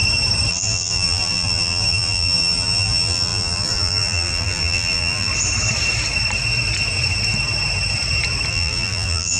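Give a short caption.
Forest insects drone steadily in one continuous high-pitched tone.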